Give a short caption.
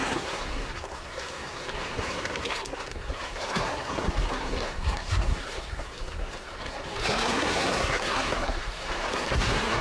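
Sea waves washing and surging against the rocks, with wind buffeting the microphone.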